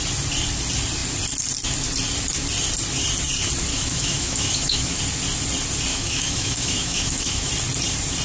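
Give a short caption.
Eggplant slices and dried squid frying in oil in a pan: a steady sizzle with scattered small pops and crackles.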